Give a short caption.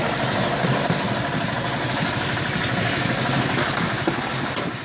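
Citrus grading machine running, its perforated sizing drums turning with a steady mechanical rattle and hum. A few sharp knocks come through, the fruit dropping off the chutes into the crates.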